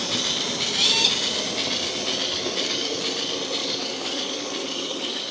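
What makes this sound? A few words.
model train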